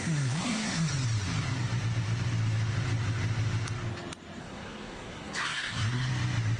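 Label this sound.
motorcycle engine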